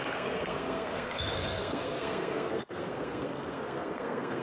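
Table tennis balls clicking off bats and tables, a few scattered hits over the steady noise of a large hall with several games going on. The sound drops out for an instant a little under three seconds in.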